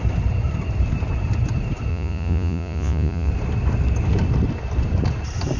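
A vehicle driving along a rough dirt forest track: steady low engine and road rumble with scattered knocks and rattles from the bumpy ground. Crickets shrill steadily underneath, and a second, higher insect note joins near the end.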